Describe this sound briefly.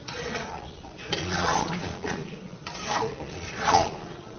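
Metal spatula scraping and clinking against a metal kadai as a thick curry is stirred.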